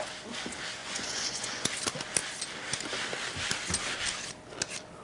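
Kitchen prep noises: scattered light clicks and taps of knives, potatoes and utensils on a cutting board and counter, over a soft scraping, rustling haze.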